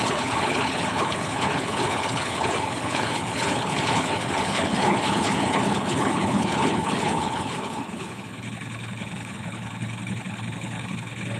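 Tractor-driven belt thresher running under load, a dense mechanical clatter with a steady whine over it. About eight seconds in the sound drops to a quieter, steady low drone of the tractor engine.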